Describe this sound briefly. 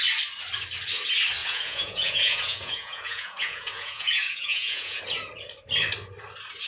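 A flock of budgerigars chattering continuously, many birds calling at once.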